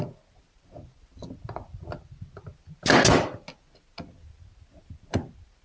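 Pneumatic 18-gauge brad nailer firing once, about halfway through: a sharp double pop as it drives a 1½-inch brad into the wooden tree joint. Faint clicks and taps of the nailer and wood being positioned come before and after it.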